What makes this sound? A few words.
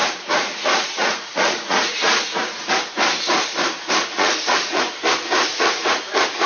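steam locomotive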